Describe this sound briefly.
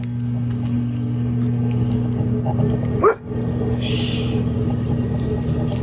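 Electric pottery wheel's motor switching on and running with a steady hum.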